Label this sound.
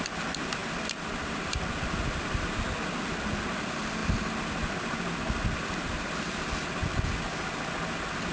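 push button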